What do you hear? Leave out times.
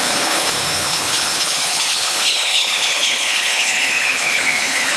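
Handheld electric power tool run as the load on a small petrol generator set, its motor whining steadily over the running engine.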